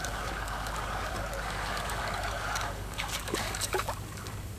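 Spinning fishing reel being wound in with a steady whirr that stops about two and a half seconds in, then splashing as the rig and its catch break the water's surface beside the boat.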